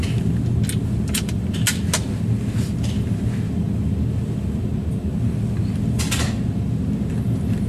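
Steady low wind rumble on the microphone, with a few light clicks in the first three seconds and another about six seconds in.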